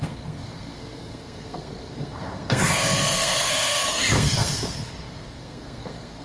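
Doosan DMV4020 vertical machining center moving its spindle head, with a loud hiss that starts suddenly about two and a half seconds in and lasts about two seconds, with a low thump at its start and another near its end.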